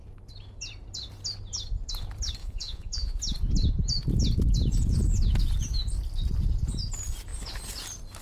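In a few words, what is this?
bird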